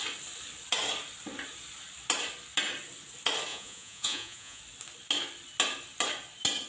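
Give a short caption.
Sliced onions and dried shrimp sizzling in hot oil in a steel wok, with a metal spatula scraping and clinking against the pan in quick runs as they are stir-fried.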